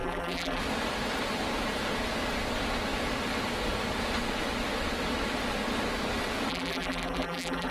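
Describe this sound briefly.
Combine harvester running under load, a steady mechanical rush with a low hum and no change in level.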